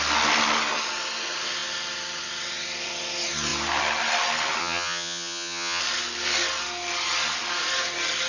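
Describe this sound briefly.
Eachine Novice-I 75 micro FPV whoop's motors and propellers buzzing in flight, the pitch rising and falling with throttle.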